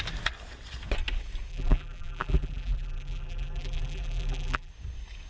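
Wind rumbling on a GoPro's microphone aboard a small sailboat at sea, with a low rush of noise and a few sharp knocks scattered through it.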